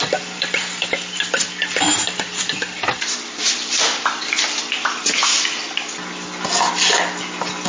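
Scattered knocks and clinks of dishes and food containers being handled, then a few strokes of a knife cutting sausage on a wooden board near the end.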